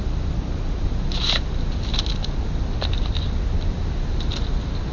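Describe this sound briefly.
A crow's beak pecking and tapping at food in a plastic feeding dish: a scatter of short, sharp clicks in small clusters, over a steady low rumble.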